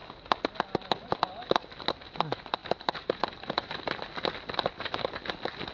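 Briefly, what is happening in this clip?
Footsteps of a large pack of runners slapping on an asphalt road as they pass close by: a dense, irregular patter of sharp steps.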